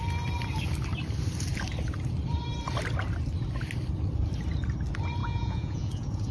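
Shallow pond water sloshing as a man wades in with a cast net, over a steady low rumble. A short, high, flat call comes back several times, about a second or so apart.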